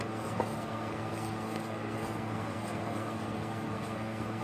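A steady machine hum, with faint rubbing and a light click about half a second in as a newly fitted three-bladed propeller is spun by hand on a Mercruiser outdrive shaft.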